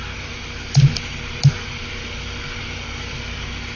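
Three computer mouse clicks between about one and two seconds in, as on-screen shapes are selected and dragged. A steady low hum runs underneath.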